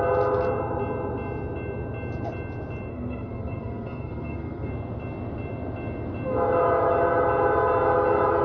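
Norfolk Southern freight locomotive's air horn blowing as the train approaches: one blast ends about a second in, and another long blast starts sharply about six and a half seconds in and holds for some two and a half seconds. Under it runs a steady low rumble.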